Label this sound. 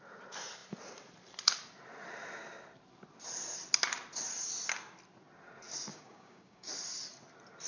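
spray can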